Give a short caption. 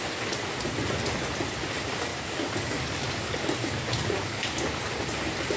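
Steady rain falling on trees and wet ground, with scattered louder single drop hits.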